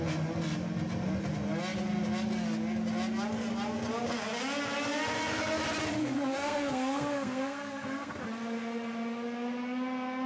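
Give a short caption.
Drag-racing car engines idling roughly and blipping at the line.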